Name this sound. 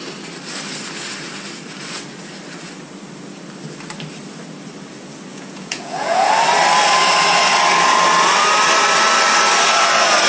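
hair dryer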